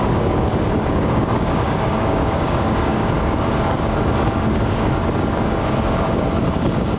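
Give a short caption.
Honda FourTrax Foreman ATV's single-cylinder engine running under way at a steady trail speed.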